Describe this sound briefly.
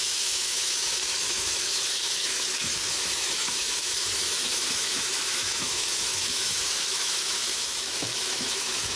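Ground beef patties sizzling steadily as they brown in the stainless steel inner pot of an Instant Pot on sauté. A few short scrapes and taps come from a plastic spatula as the patties are turned.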